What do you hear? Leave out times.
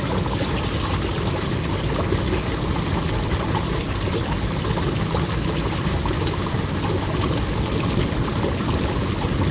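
Water running steadily into a koi pond, a continuous trickling and pouring.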